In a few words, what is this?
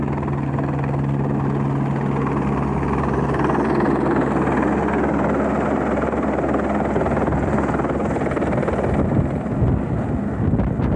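helicopter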